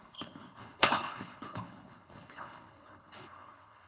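Badminton play on an indoor court: a sharp crack of a racket striking the shuttlecock about a second in, the loudest sound, with several lighter knocks and footfalls of players moving on the court around it.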